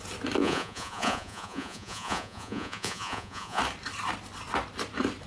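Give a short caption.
Close-up biting and chewing of crunchy buckwheat chunks: a steady run of irregular crisp crunches.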